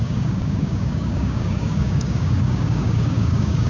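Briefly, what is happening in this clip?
Steady low rumble with an even hiss over it, unchanging throughout; outdoor background noise with no animal calls standing out.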